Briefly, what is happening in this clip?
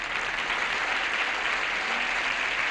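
Studio audience applauding steadily between sketches.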